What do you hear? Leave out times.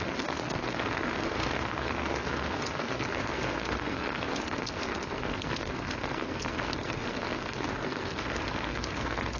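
Steady soft rain falling, a continuous patter with many small distinct drop ticks.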